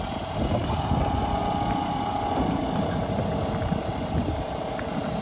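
Scania R450 truck's 13-litre six-cylinder diesel idling with a steady whine over it, while the rear truck-mounted crash attenuator is lowered hydraulically from raised to level.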